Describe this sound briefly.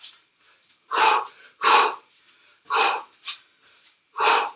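A man breathing hard from exertion.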